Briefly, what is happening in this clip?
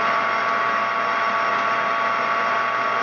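Metal lathe running steadily, its gear train giving a steady multi-toned whine, while a carbide turning tool takes a light cut down the diameter of a small metal piston blank.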